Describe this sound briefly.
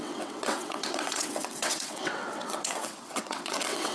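Anti-static bag wrapped around a new laptop hard drive crinkling as it is handled, a string of irregular crackles.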